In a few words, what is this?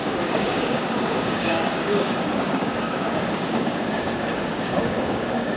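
train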